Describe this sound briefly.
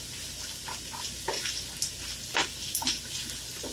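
Diced carrots and onion sautéing in a frying pan with a gentle, steady sizzle while a wooden spatula stirs them, giving scattered light scrapes and taps on the pan.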